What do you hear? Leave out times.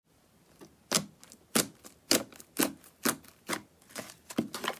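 Slime being squeezed, stretched and pressed by hand in a bowl: quick trains of sticky crackles, clicks and pops, with two short breaks.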